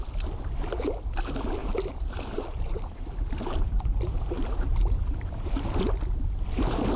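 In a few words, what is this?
waves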